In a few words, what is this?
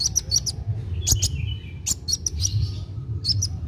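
sunbird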